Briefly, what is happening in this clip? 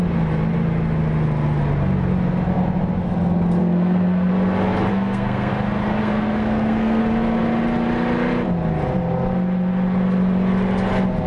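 HSV Clubsport V8 engine heard from inside the race car's cabin, its note climbing slowly and dropping back several times as it moves through the gears, over steady road and wind noise.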